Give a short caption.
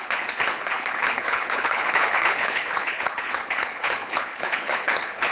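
A room full of people clapping in applause: after a brief hush.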